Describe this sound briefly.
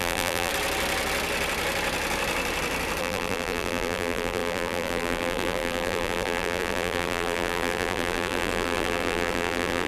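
John Deere 4020's six-cylinder diesel engine idling steadily.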